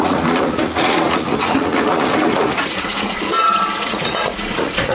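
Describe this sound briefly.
Water running and splashing.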